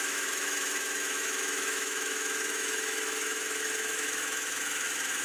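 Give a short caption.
Titan TM20LV CNC milling machine cutting an aluminium block.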